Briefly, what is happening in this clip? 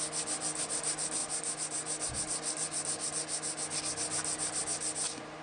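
Random orbital sander running steadily with a wooden piece pressed against its pad, giving a constant motor hum under a bright sanding hiss.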